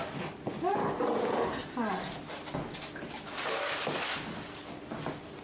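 A metal spoon scraping and clinking against the inside of a glass measuring cup as melted butter is worked out of it. There are a few sharp clinks, and a few short wavering voice-like whines near the start.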